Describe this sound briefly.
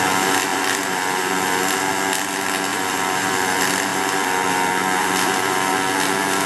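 Pulsed MIG welding arc on aluminum, a push-pull gun feeding 4043 wire in straight argon: a loud, steady, pitched buzz from the pulsing arc.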